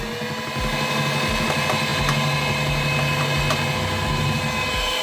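Electric hand mixer starting up and running steadily at low speed, its beaters whisking through thick egg-foam cake batter in a bowl. The motor's hum rises briefly in pitch as it comes up to speed, then holds level.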